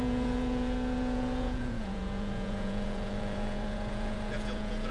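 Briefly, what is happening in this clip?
Cup race car's engine heard from inside the cabin, pulling hard on track.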